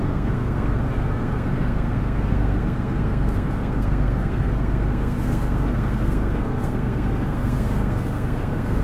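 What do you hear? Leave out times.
Nissan Diesel Space Runner RA city bus (PDG-RA273MAN) under way, heard from inside the cabin: a steady diesel engine drone with road noise.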